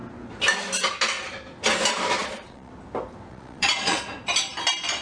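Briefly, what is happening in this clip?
Dishes and cutlery being handled at a kitchen sink and dishwasher racks.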